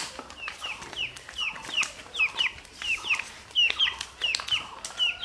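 Chickens calling: a quick run of short, high, falling chirps, several a second, with scattered sharp taps in between.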